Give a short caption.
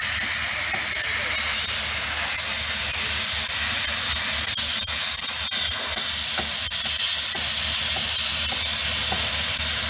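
Steady noise of heavy plant at a concrete pour, from boom concrete pump trucks and transit mixers running. It is heard as an even high hiss over a low hum.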